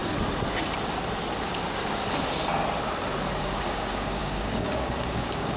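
Street traffic noise: a steady hum of cars, with a low engine drone coming in about halfway through, and a few light clicks and rustles.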